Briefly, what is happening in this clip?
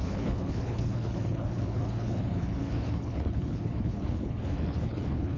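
Motorboat engine running steadily at cruising speed, a low hum under the rush of churned water alongside the hull, with wind on the microphone.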